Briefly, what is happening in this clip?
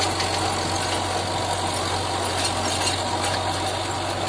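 Mahindra Yuvo tractor engine running steadily under load while it drives a 7-foot rotavator through hard soil, growing slowly fainter as the tractor moves away.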